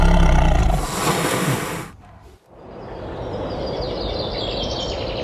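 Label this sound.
tiger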